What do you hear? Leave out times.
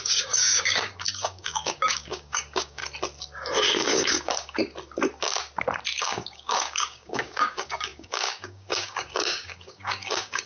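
Close-miked chewing and crunching of kimchi, with a few loud slurps of clam soup broth from a spoon.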